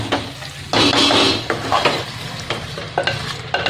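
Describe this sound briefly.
Wooden spatula stirring and scraping pasta around an earthenware clay pot, in irregular strokes, with a light sizzle of frying underneath.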